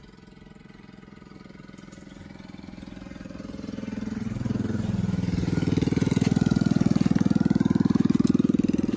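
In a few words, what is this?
engine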